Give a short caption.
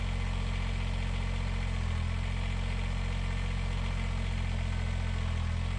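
Kubota compact tractor's diesel engine running steadily, its hum changing pitch abruptly a few times.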